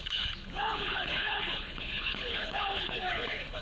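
Several voices shouting and calling over one another across an open football pitch, with a few sharp knocks, the loudest about a third of a second in.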